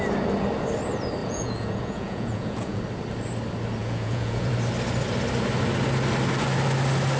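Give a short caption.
Amtrak passenger train of stainless-steel Amfleet coaches passing close by at speed.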